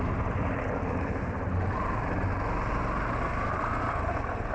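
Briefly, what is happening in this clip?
Small-displacement motorcycle engine running while riding, with the tyres rumbling over cobblestone paving and wind noise.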